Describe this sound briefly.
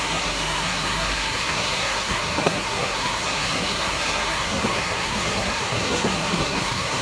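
Scania 124G hooklift truck's straight-six diesel running while its hydraulic hook arm is worked.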